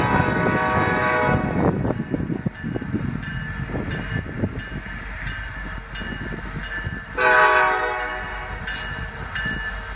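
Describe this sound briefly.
Norfolk Southern diesel locomotive's air horn sounding three blasts.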